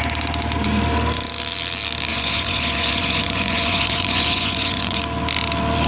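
Trolling reel being cranked to bring in a hooked king salmon: a rapid ratcheting click at first, then a steady high whir from the reel as the line comes in, broken off briefly about five and a half seconds in.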